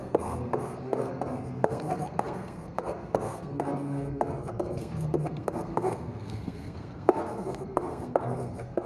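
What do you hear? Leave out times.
Chalk writing on a chalkboard: quick, irregular taps and scratches of the chalk stick forming letters, with short pauses between words.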